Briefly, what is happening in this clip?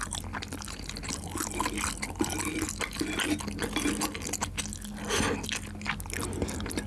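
Close-miked chewing of crispy boneless fried chicken, with small crunches throughout.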